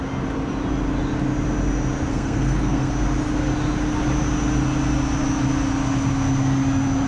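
A vehicle running, with a steady low rumble and hum that get a little louder about half a second in.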